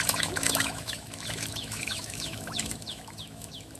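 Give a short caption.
Catfish splashing and thrashing at the pond surface as they take feed in a frenzy, a sign they are eating eagerly.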